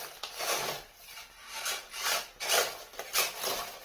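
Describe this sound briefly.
A small 1/24-scale electric RC crawler, in the low gear of its two-speed transmission, climbs over cured expanding foam.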